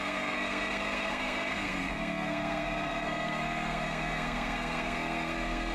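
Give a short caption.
Onboard sound of a Formula First race car's air-cooled Volkswagen 1600 flat-four engine under full throttle, its pitch climbing steadily.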